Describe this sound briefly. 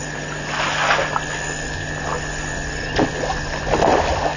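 Elephants drinking at a waterhole.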